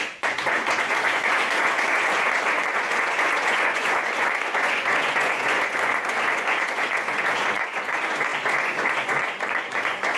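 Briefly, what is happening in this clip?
A roomful of people applauding.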